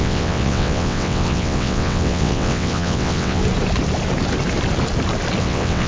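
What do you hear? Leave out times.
Steady rain sound: an even rushing hiss of falling rain, unchanging in level, with a deep rumble underneath.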